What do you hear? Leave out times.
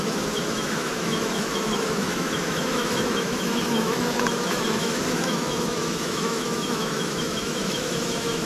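Honeybee colony humming steadily, with the buzz of many bees at and around the hive.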